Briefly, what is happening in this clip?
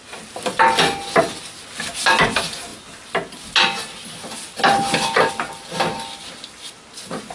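Metal transmission cooler lines clinking, knocking and scraping against the transmission and frame as they are worked into place by hand. The clicks come irregularly, with a few brief metallic rings.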